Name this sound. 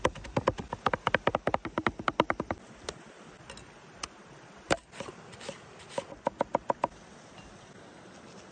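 cleaver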